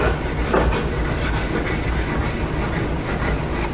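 Knife blade faintly scraping back and forth on a wet medium-grit water stone during sharpening, with one light knock about three-quarters of a second in.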